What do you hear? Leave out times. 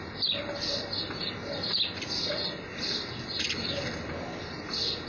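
Small songbirds calling: a steady stream of short, sharp chirps.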